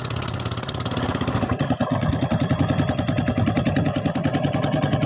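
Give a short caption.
Small red petrol engine of a wooden fishing boat being started by hand.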